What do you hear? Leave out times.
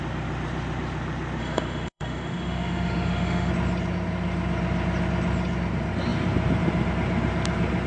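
Narrowboat's diesel engine running steadily at cruising speed, a low even hum.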